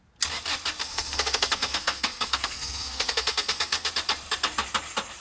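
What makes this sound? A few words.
engine cranking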